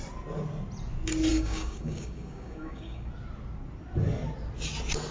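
Pencil strokes scratching along a plastic ruler on drawing paper, with plastic drafting tools sliding over the board between strokes. A sharp tap shortly before the end as a set square is put down on the board.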